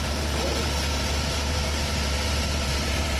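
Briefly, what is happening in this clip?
Heavy diesel engine of a Kobelco SK200 crawler excavator running with a deep, steady drone.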